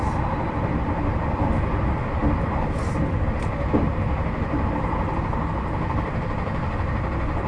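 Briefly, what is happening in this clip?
Running noise inside a JR Hokkaido 721 series 4000-subseries electric motor car with a Toshiba GTO inverter, travelling at speed: a steady rumble of wheels on rail, with a few brief sharp clicks.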